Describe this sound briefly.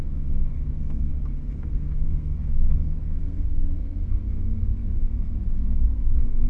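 Jeep Wrangler's engine running over a heavy, constant low rumble, heard from inside the cab on a rough dirt trail. The engine note rises and falls several times as the throttle changes over the bumps and climbs.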